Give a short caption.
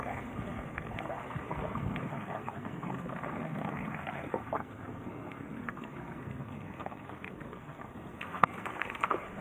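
A small stream running, with wind buffeting the microphone and scattered clicks of handling.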